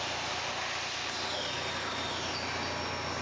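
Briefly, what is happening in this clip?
Haas TM-1 CNC vertical mill running under power.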